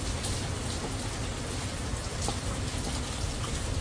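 Steady rain falling, an even hiss in the background.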